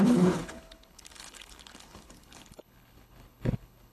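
Clear plastic packing wrap crinkling and rustling as a hand digs through it in a cardboard box, loudest in the first second and then quieter. It stops abruptly near the end, leaving a quiet low hum.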